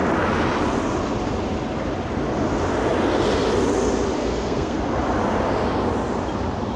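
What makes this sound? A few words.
road traffic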